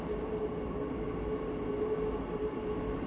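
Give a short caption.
Madrid Metro train arriving at an underground station and drawing up alongside the platform, a steady rumble with a high whine.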